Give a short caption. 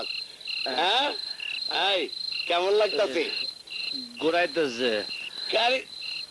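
Crickets chirping in a steady, regular rhythm under a louder pitched call, repeated many times, that slides up and down in pitch.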